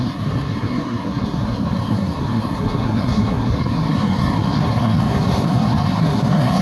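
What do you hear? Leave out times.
Two ALCO diesel-electric locomotives hauling a passenger train, their engines running and growing steadily louder as the train approaches.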